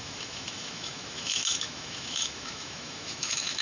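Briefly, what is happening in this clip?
A small metal spatula scraping and crumbling pressed silver eyeshadow out of its plastic compact.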